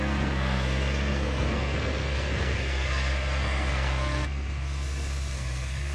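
Skid steer loader's engine running steadily under load, a deep even hum with a hiss of noise on top that eases a little about four and a half seconds in.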